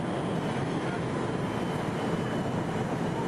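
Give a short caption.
Steady cabin noise of a McDonnell Douglas jetliner on approach, heard from a seat over the wing: an even rush of airflow and engine drone with faint, high, steady whines.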